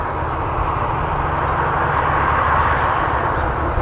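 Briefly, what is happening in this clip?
Wab-class steam tank locomotive working in the distance as it approaches.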